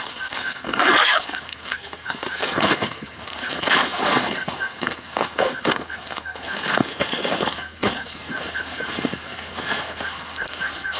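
Heavy canvas swag being opened and spread out on the ground: rustling and flapping canvas, with a few sharp clicks. A louder harsh noise comes about a second in.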